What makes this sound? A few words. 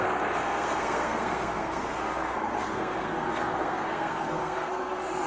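truck engine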